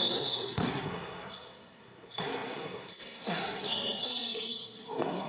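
Basketball bouncing on a concrete court during play: a few separate bounces, with high squeaks between them.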